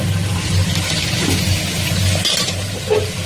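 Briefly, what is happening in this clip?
Raw chicken pieces sizzling in hot oil in a metal pot while a perforated metal skimmer stirs them, clinking and scraping against the pot.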